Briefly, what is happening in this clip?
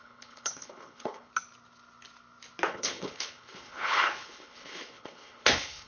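Hands unpacking a speaker kit: a strap pulled off styrofoam packing and the foam pieces and wrapped speakers handled, making irregular knocks, squeaky scrapes and rustles.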